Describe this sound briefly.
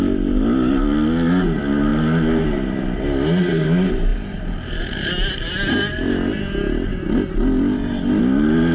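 Kawasaki KX250F four-stroke single-cylinder motocross bike engine, heard from on board, revving up and dropping back again and again as the rider works the throttle through the gears around the track.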